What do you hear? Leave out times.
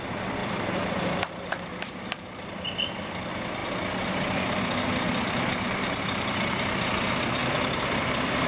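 Heavy flatbed lorry's diesel engine running steadily as the lorry creeps through a gate, with a couple of short high squeaks, likely from its brakes.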